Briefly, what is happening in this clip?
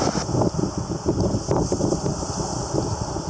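Strong wind buffeting the microphone in gusts over the steady wash of surf breaking on a sandy beach.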